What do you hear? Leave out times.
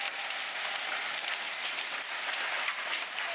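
Small hail falling on a wooden deck and a glass-top patio table: a steady, dense patter of countless tiny impacts.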